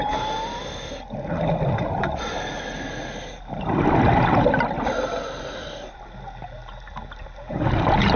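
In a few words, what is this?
snorkel breathing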